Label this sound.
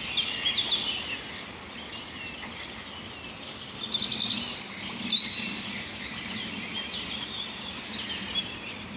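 bird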